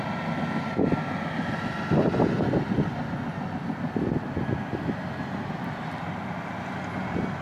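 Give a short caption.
Heavy diesel earthmoving machinery running.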